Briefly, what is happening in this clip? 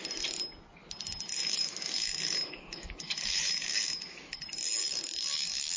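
A Shimano 1000-size spinning reel being cranked, its gears whirring with a thin high whine in short stretches broken by brief pauses: the stop-and-go retrieve of a jig being worked back.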